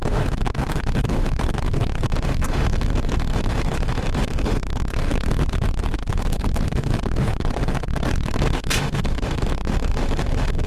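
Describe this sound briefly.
Rally car engine at full load, heard from inside the stripped cabin and very loud throughout. Its pitch climbs and falls again several times as the car accelerates and shifts through the gears.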